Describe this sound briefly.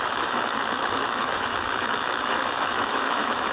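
Steady hiss of radio static from an Eton portable radio's small speaker, with no voice coming through.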